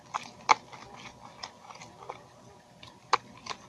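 Slime being mixed in a clear plastic cup just after activator is added: irregular sticky clicks and squelches, with two sharper clicks, one under a second in and one about three seconds in.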